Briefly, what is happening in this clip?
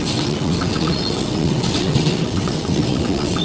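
R160B Siemens subway car running at speed through a tunnel, heard from inside the car.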